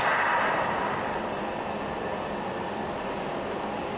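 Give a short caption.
TIG welder tack-welding steel A-arm tubing: a steady hiss and hum of the arc and machine, broken by several sharp metallic clicks and clanks.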